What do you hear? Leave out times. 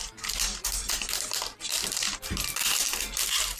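Foil wrapper of a Panini Illusions trading-card pack crinkling and crackling as it is handled and torn open by hand, in a quick, irregular run of crackles.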